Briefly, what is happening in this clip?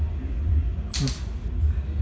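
Plastic CD and cassette cases handled on a table, giving a few sharp clicks.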